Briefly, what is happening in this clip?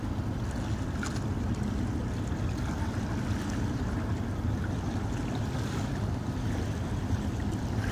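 Wind on the microphone and small waves lapping at the shore, over a steady low drone of ships' engines.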